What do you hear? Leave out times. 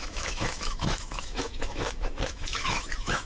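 Ice coated in matcha green tea powder being bitten and chewed, a steady run of sharp, crackly crunches as the frozen chunks break between the teeth.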